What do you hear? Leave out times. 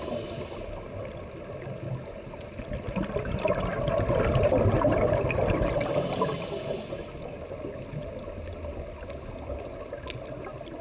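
Scuba diver breathing through a regulator underwater, heard through the submerged camera: a short hiss on each inhalation.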